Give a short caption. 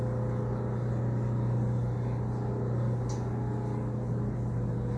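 Meringue being spread over a glass baking dish with a silicone spatula.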